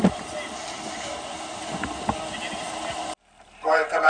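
Steady outdoor noise with a low hum of idling vehicles, picked up on a police body-worn camera, with a brief voice at the start. The sound cuts off suddenly near the end.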